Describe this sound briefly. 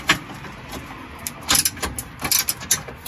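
Hand ratchet clicking in quick runs as it loosens the 10 mm bolts holding a truck fog light, with short pauses between runs.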